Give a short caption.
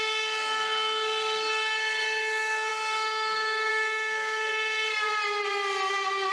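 Civil defence siren sounding in remembrance of the Ghetto Uprising.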